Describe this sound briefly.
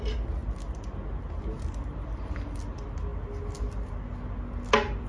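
Fingers handling a small metal coaxial connector and the loose wire strands of the cable end.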